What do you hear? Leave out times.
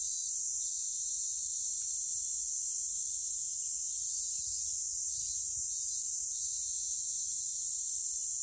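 Cicadas droning in chorus: one steady, high-pitched buzz.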